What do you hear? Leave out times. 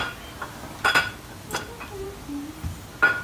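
Irregular light clicks and taps of small hard objects being handled close to the phone.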